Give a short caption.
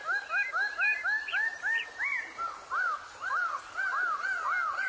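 Birds calling.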